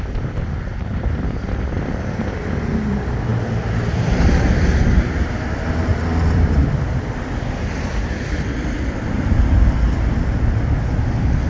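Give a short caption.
Bombardier Flexity 2 tram arriving and slowing to a stop, its wheels running on the rails and its motors giving a high whine that fades as it halts.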